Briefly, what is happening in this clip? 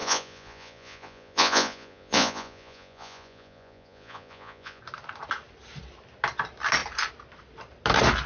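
Plastic keycaps being pulled off a keyboard and handled: irregular sharp clicks and light clattering, some in quick clusters, with soft rustling in between.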